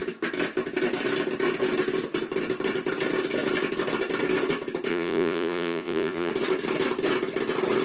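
Electric popcorn popper running, its motor humming steadily while kernels pop in scattered sharp clicks inside the dome.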